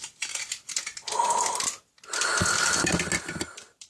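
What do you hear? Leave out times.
Hollow plastic surprise eggs and a small plastic bag being handled.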